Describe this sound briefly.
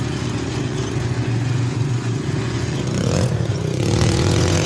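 Small ATV engine running steadily as the quad rolls slowly along a dirt trail, its pitch rising and falling with the throttle.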